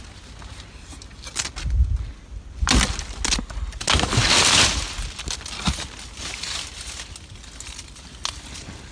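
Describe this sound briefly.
A machete chopping into the woody stem of a bitter leaf (Vernonia amygdalina) shrub: several sharp strikes at uneven intervals.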